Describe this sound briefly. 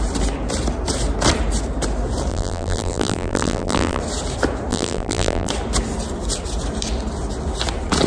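Tarot deck being shuffled by hand: a faint, continuous run of quick, irregular card clicks and flutters as the cards are mixed to draw clarifiers.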